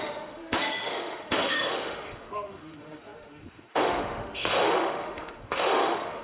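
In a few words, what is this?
gunshot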